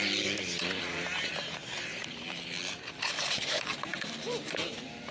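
A dirt bike engine drones steadily and fades out after about a second. Then come scattered knocks and clicks as a helmet camera is picked up off the ground and handled, with a cluster of them a little past the middle.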